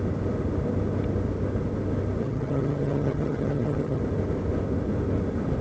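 Turboprop airliner in flight heard from inside the cabin: the propellers and engine give a steady low drone with a constant hum under a rushing noise.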